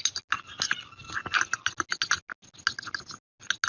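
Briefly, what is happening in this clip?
A brush scrubbing the metal housing of an old electric chainsaw as it soaks in a basin of liquid.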